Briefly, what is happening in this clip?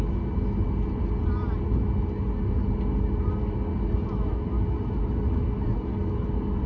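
Cabin noise inside a Boeing 737 MAX 8 taxiing: a steady rumble of its CFM LEAP-1B engines at low power.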